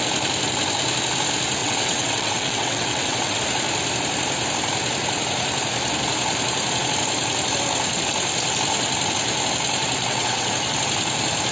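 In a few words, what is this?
diesel locomotive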